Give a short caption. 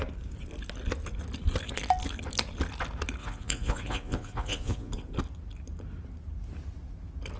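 Close-miked mouth sounds of eating kimchi fried rice with fried egg and cheese: a steady stream of small wet chewing clicks and light crunches.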